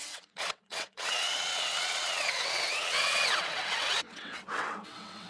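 Power drill with a twist bit boring through a poplar board: the motor runs, cuts out twice in quick short stops about half a second in, then runs loud for about three seconds with its whine rising and falling in pitch before dropping off. A sharp click comes near the end.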